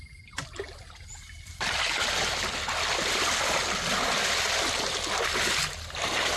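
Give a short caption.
Splashing and sloshing of shallow muddy water as a man thrashes with his arms to grab a frog.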